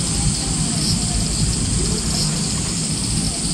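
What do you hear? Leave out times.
Steady high-pitched chorus of insects, with a low rumble underneath.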